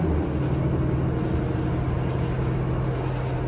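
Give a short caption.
A 2016 NovaBus LFS city bus's Cummins 8.9-litre six-cylinder ISL-G natural-gas engine runs steadily, heard from on board.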